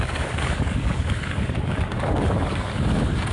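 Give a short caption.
Wind buffeting the microphone during a downhill ski run, with the rush of skis sliding over packed snow.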